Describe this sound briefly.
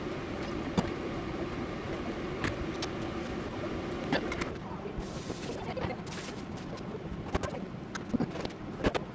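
Kitchen work sounds: a few clicks of an egg being cracked and beaten in a steel bowl.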